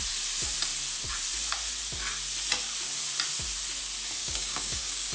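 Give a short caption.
Curry shrimp, peppers and onions sizzling in a frying pan as they are stirred, the utensil scraping and knocking against the pan over and over.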